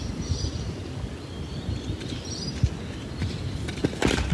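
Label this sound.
cricket bat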